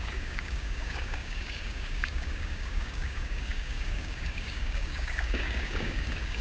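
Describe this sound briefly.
Gentle water lapping and trickling around a sea kayak.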